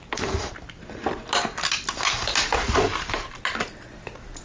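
Eating sounds at a table of snacks: a quick run of sharp clicks and crunches, densest in the middle, with utensils tapping on dishes and plastic trays.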